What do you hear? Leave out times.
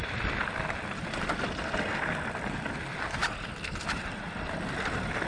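Felt Decree 3 full-suspension mountain bike riding fast downhill on a dirt and gravel trail: tyres crunching and the bike rattling, with wind rushing across the microphone. Occasional knocks come as it hits bumps.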